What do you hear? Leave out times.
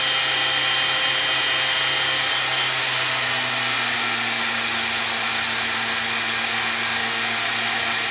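Electric motor and gears of a vintage GMP Cricket model helicopter running with its rotors turning: a steady whine over a hiss.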